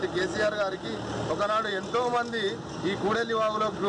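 A man speaking Telugu steadily into a handheld microphone: speech only.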